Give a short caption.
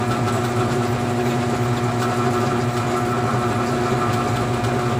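A steady machine hum with several fixed low tones under a faint hiss, unchanging throughout.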